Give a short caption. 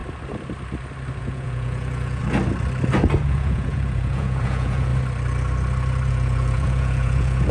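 Bernards W1050C compact wheel loader's engine running steadily, with a few knocks from the loader.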